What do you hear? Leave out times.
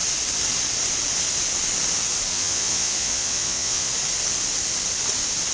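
Motor-driven chain lift of a K'nex roller coaster model running.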